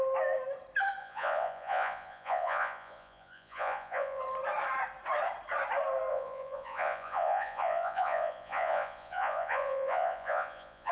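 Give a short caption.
Beagles baying on a rabbit's trail.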